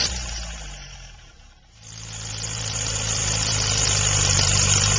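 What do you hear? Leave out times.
Antique farm tractor engines running steadily during a tractor pull.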